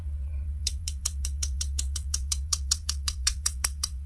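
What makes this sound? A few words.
paintbrush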